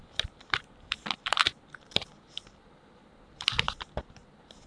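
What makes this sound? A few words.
clicks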